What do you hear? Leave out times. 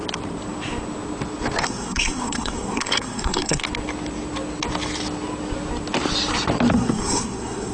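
Irregular metallic clicks, clinks and knocks from the metal parts of an 1870 Maxfield Agenoria sewing machine being handled.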